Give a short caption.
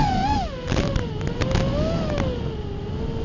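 FPV quadcopter's brushless motors whining, the pitch rising and falling continually with the throttle.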